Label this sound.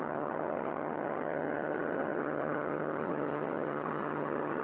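jet airliner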